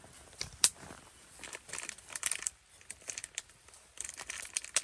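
Plastic packaging crinkling and rustling in irregular bursts as it is handled, with a sharp click about half a second in.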